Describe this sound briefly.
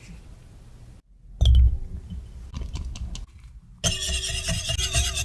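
A wire whisk beating egg yolks in a glass bowl, the wires scraping and clinking against the glass in two long bouts.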